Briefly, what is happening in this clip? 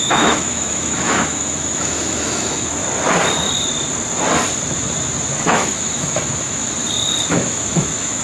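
Crickets trilling: one steady high continuous trill.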